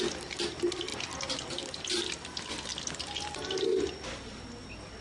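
Egg pakoras deep-frying in hot oil in a steel karahi, sizzling and crackling, with a louder knock about three and a half seconds in. It dies down to a quieter background near the end.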